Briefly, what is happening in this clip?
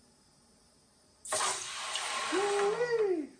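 A freshly cast, still-hot silver bar quenched in a pan of water.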